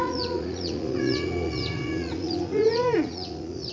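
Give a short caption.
Chickens.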